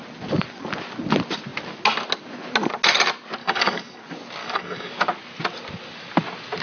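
Irregular knocks and clicks of footsteps and a handheld phone being moved about, with a couple of sharper clicks near the middle.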